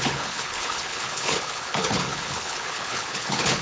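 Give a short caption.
Boiled noodles lifted with tongs out of a pot of hot water, dripping and splashing back into the pot and dropping into a frying pan. About seven short splashes or tong knocks come at irregular times over a faint steady hiss.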